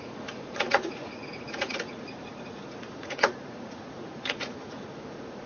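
The power switch of an Akai AM-2800 integrated amplifier being worked, giving four short bursts of crackling clicks about a second apart. The switch is faulty and arcs inside when the amp is turned on.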